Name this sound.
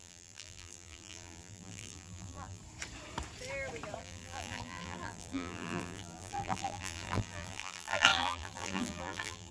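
horse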